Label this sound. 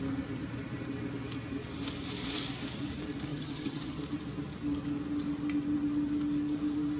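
vehicle engine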